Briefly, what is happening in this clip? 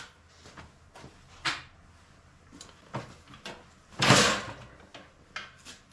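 Sheet-steel blank being cut to size by hand, with a few separate sharp cutting sounds or clanks of the sheet.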